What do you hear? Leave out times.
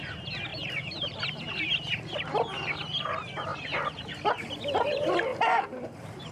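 A flock of chickens feeding together: a dense, continuous chorus of quick high peeps, most likely from the chicks, mixed with hen clucks and occasional longer calls, plus scattered sharp ticks.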